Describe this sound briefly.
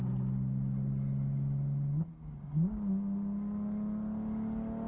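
Car engine heard from inside the cabin on a track lap, pulling hard and changing gear. Its pitch steps down several times as the car slows for a corner.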